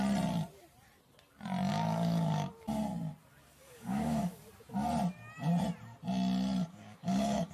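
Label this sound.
big cat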